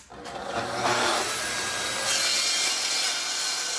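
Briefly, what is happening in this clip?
A thickness planer running steadily as a board feeds through it. After a short quiet pause, a Festool TS 75 EQ plunge track saw spins up with a rising whine and cuts through a thick wooden board.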